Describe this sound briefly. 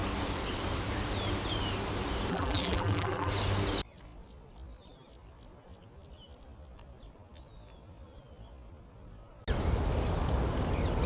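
Outdoor birdsong: many short chirps and calls from small birds over a steady low background noise, in several separate recordings joined by abrupt cuts, one stretch much quieter than the rest.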